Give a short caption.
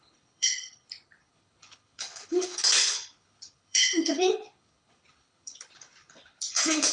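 Small hard-shelled candies rattling and clicking against a ceramic bowl and plates as handfuls are scooped and dropped.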